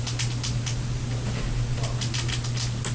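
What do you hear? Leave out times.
Scattered clicks of a computer mouse and keyboard over a low steady hum.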